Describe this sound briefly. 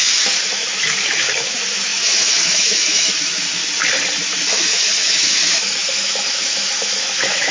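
Scattered clicks and crinkling as a cardboard juice carton is handled.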